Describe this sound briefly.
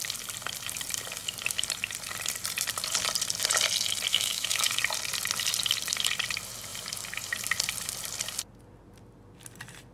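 Breaded chicken cutlets shallow-frying in hot oil in a pan.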